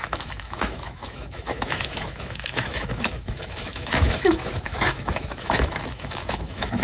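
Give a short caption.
Paper packaging crinkling and tearing as a cardboard eyeshadow palette box is opened and handled over tissue paper.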